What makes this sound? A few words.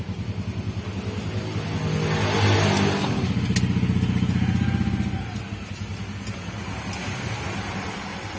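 vehicle engine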